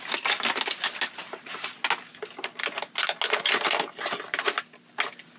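Quick plastic clicks and rustles as a nail clipper set and its case are handled and opened, coming in clusters and dying away near the end.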